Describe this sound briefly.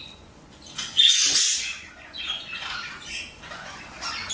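Budgerigars chattering and squawking in rapid runs of short high calls with brief pauses between runs: the courtship chatter of budgies, used to bring pairs into breeding condition.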